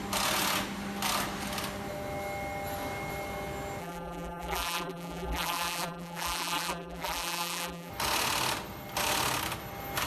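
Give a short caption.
Brewery bottling-line machinery running.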